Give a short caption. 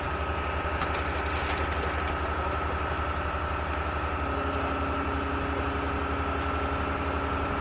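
An engine running steadily at a constant speed throughout.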